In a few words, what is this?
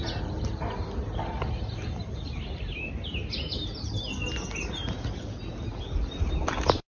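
bird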